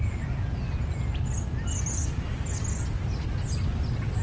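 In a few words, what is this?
bird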